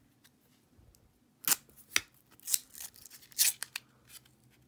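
Half-dollar coins and paper roll wrappers being handled: a handful of short, sharp clicks and light rustling spread irregularly through a few seconds.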